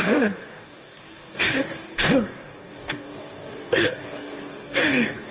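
A person sobbing in short, gasping catches of breath, about six over the few seconds. Each catch carries a brief wavering cry.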